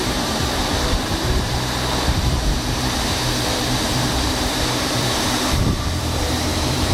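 A large pool fire of diesel spiked with petrol, burning steadily while a firefighting hose jet sprays into it, with the steady hum of an engine underneath, typical of the fire pump feeding the hose.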